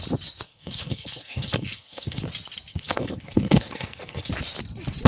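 Feet in rubber rain boots stepping and bouncing on a trampoline mat: a string of irregular soft thumps, the loudest about three seconds in and again near the end.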